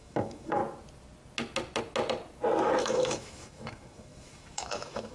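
Light clicks and taps of plastic measuring spoons and a glass oil jar being handled and set down on a countertop: a quick run of clicks about one and a half seconds in, a brief scraping rustle just after, and a couple more taps near the end.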